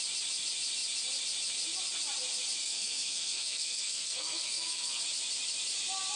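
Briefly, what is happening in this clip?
Loud chorus of cicadas.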